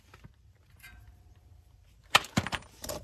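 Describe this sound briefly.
Milwaukee cordless impact wrench with a 24 mm socket hammering the nut off the tie rod.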